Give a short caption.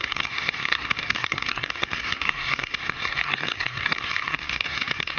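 Car driving in heavy rain, heard from a camera mounted on the outside of the car: a steady rush of wind, rain and tyre spray on the wet road, with raindrops pattering on the camera and a low engine hum underneath.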